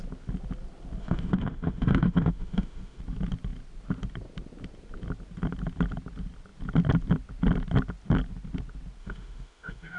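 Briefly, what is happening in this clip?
Movement noise from a camera carried along a rough dirt trail: dense, irregular knocks and rattles over a low rumble, with a faint high tone that comes and goes.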